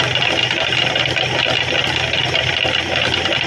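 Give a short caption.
Electric potter's wheel running steadily under wet clay being thrown, its motor giving a constant whirring rattle with a low hum beneath.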